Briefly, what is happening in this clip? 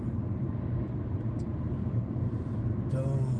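Steady road and engine noise heard inside a car's cabin cruising at highway speed, a low rumble that holds even throughout.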